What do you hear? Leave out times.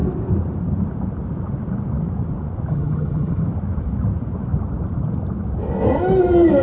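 Whale calls over a steady low underwater rumble.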